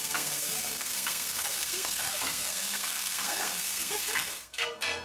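Wagyu flat iron steak sizzling loudly and steadily on a hot steel fire plate (plancha). The sizzle cuts off sharply near the end, followed by a brief clatter of tongs on the plate.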